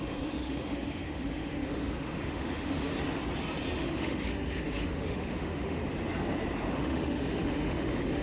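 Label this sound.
freight train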